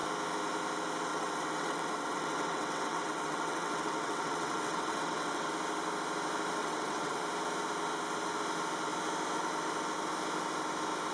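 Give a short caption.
Grimonprez semi-automatic bridge saw cutting a stone slab with its water-cooled diamond blade: a steady grinding hiss with a constant motor whine, over the splash of cooling water.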